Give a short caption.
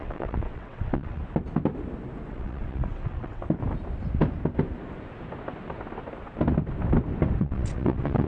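Aerial fireworks shells bursting in quick succession.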